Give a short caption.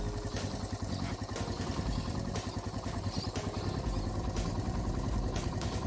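Motorcycle engine running, a steady rapid pulsing.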